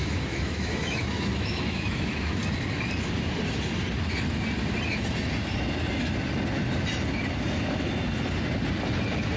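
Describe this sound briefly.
Freight train of tank cars rolling past at close range: a steady rumble of steel wheels on the rails.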